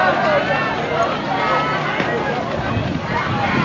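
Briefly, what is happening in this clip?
Indistinct voices of spectators in the stands at a track race: several people talking and calling out at once, none of it clear words.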